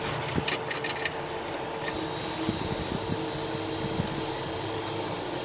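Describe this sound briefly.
A few light plastic clicks and taps as a 3D-printed motor mount is fitted over a lead screw on top of a plunge router.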